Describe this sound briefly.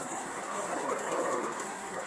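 Jet engine noise from a formation of four fighter jets passing overhead.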